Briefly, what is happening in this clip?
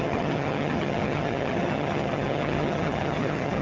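Whitewater rapids rushing steadily: a loud, even wash of water noise.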